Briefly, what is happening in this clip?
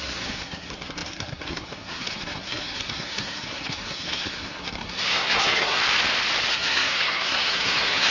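Wind rushing over the microphone of a camera on a moving motorcycle, a steady noisy roar.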